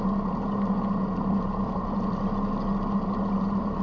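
Steady motor drone heard underwater: an unchanging low hum with a higher whine above it.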